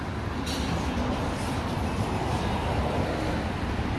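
Steady street traffic noise from a large vehicle running past, with a short sharp click about two-thirds of a second in.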